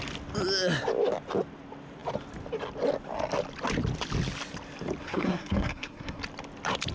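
Sea water splashing and sloshing as a swimmer's fins kick at the surface beside a small boat: irregular splashes over a faint steady hum.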